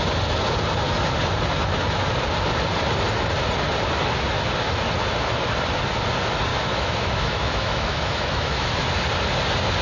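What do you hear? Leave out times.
Steady wind rushing over the microphone, with a low rumble, over the continuous wash of surf breaking on the beach. The noise holds even throughout, with no single event standing out.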